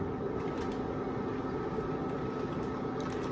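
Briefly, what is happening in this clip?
Steady electric hum with a few fixed tones from the touch-control cooktop running under a lidded wok of crab simmering in coconut milk on medium heat, with a couple of brief clicks or pops.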